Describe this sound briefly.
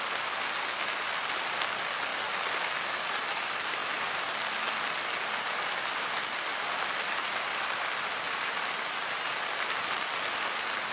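Steady rain falling, an even hiss with no pauses.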